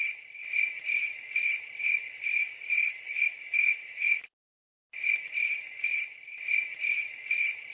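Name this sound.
cricket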